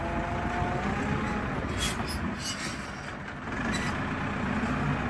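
Tractor engine running steadily, with a faint wavering whine early on and a few short clanks partway through.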